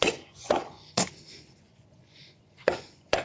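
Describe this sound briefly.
A heavy hammer striking the top edge of a steel landscape edging strip, driving it into the ground.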